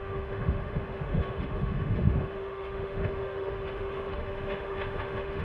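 Slidefox NT electric kick scooter riding at a steady speed: a steady whine from its motor over uneven rumble from the road and wind buffeting the microphone.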